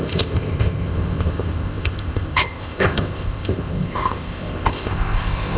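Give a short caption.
Street noise heard from a moving bicycle: steady low wind rumble on a GoPro action camera's microphone, with passing city traffic.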